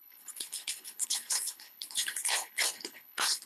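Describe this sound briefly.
Trading-card pack wrapper being pulled open by hand.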